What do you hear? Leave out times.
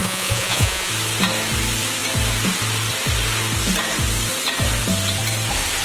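Duck pieces sizzling in hot oil in a wok, stirred and tossed with a spatula, with scattered light clicks and scrapes of the spatula against the wok.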